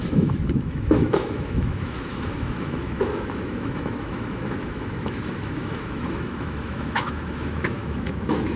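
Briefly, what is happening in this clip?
Wind buffeting the camera microphone outdoors: a low, uneven, gusting rumble.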